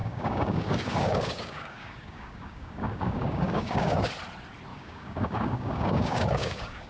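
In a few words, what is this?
RC glider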